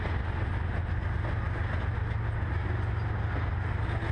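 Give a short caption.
Freight train of tank cars rolling past at trackside: a steady, loud rumble of steel wheels on the rails, with a few brief sharp clicks from the wheels along the way.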